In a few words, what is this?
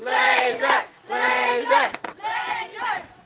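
crowd chant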